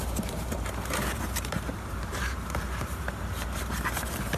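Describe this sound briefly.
Scattered light plastic clicks and knocks as hands work loose the plastic trim and cover behind a car's removed glove box, over a steady low hum.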